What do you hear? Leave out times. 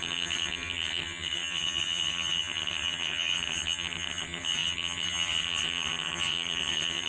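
Tarot 450 Sport electric RC helicopter in flight: a steady high whine from its brushless motor and drive gears over the low hum of the rotor blades.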